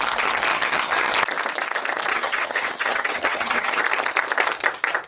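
Audience applauding: many hands clapping in a dense, steady patter that stops near the end.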